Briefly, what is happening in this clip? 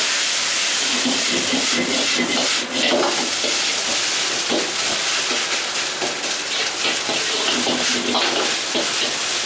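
Egg fried rice frying in a wok over a gas wok burner: a loud, steady hiss, with a metal ladle repeatedly scraping and clanking against the wok as the rice is stir-fried.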